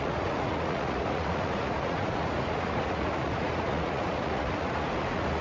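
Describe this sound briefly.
River water pouring over rocks into small rapids, a steady, even rush of water that holds without a break.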